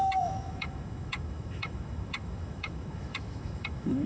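A steady clock-like ticking, about two ticks a second. A held wavering high tone fades out about half a second in, and a short sliding low sound comes near the end.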